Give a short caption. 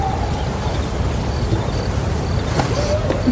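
Night ambience: crickets chirping in short, evenly spaced pulses over a steady low rumble, with a few short whistled calls.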